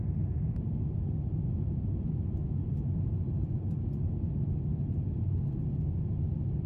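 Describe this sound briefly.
Steady, deep rumble and rush of jet-airliner cabin noise inside an Airbus A350-900, from its Rolls-Royce Trent XWB engines and the airflow.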